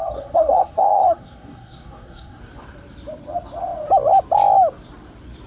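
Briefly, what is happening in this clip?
Female spotted dove cooing.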